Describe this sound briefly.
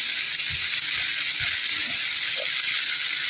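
Diced tempeh and small meatballs sizzling steadily in an aluminium wok while being stir-fried.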